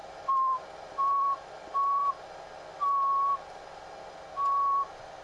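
A person whistling five short, steady notes of one pitch into a transceiver microphone on sideband, each about half a second long with short gaps between them. This is the usual way to make a sideband transmitter put out power so the meter shows the amplifier's peak output.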